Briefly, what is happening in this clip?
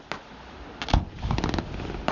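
Fireworks display going off.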